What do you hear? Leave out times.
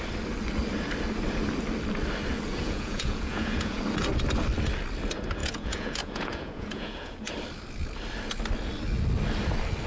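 Mountain bike riding over a dirt trail: steady rumble of tyres and wind on the microphone.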